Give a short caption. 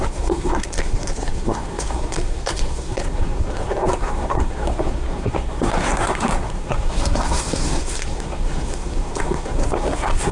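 Close-miked biting and chewing of sauce-coated fried chicken, the batter crunching with scattered crackles.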